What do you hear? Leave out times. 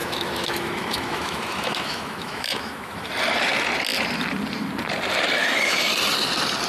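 Maisto Tech Baja Beast toy-grade RC buggy driving on asphalt.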